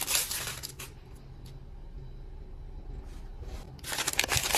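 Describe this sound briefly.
Crinkly plastic wrapper pouch being torn open and crumpled by hand.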